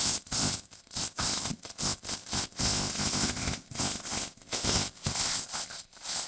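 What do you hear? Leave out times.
Hook side of wide black Velcro tape dragged across another hook side, hook on hook, giving a continuous crunchy scratching in repeated strokes broken by short pauses.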